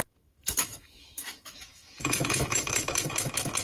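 Light hammer taps on steel, about five a second from about two seconds in, after a couple of single knocks: a hammer tapping the CV joint's ball cage and inner race to drive it off the splined axle shaft.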